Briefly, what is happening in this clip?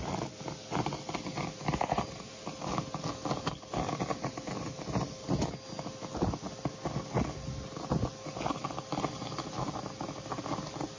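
Aeroswift vacuum cleaner running as it sucks up a crunchy debris mix.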